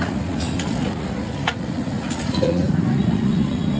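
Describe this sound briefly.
Metal clinks and scrapes of a steel plate against a large flat griddle (tawa) as marinated chicken pieces are scooped up, with a steady low rumble underneath.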